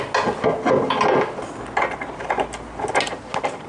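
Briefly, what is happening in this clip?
Irregular small metallic clicks and knocks as locking nuts are fitted and tightened with a hand tool onto T-bolts under a metal sliding-table extension.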